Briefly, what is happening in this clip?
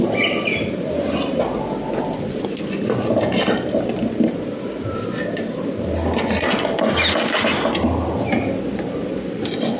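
A knife scraping along the side of a cavalli (jack fish) on a wooden chopping board, cleaning the fish. It comes in short spells of quick strokes.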